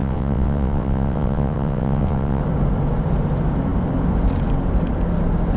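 Cabin noise of a 1997 Chevrolet Blazer on the move: its 4.3 Vortec V6 runs at a steady cruise as a low drone, mixed with tyre and road noise.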